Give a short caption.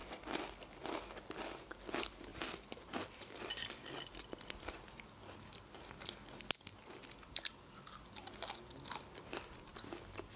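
Close-up chewing of crunchy salty snacks, with many small irregular crunches and mouth sounds.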